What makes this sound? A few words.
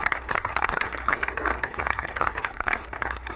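applause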